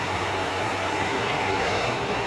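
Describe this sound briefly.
Freight train of mostly empty flatcars rolling past steadily, its wheels rumbling on the rails.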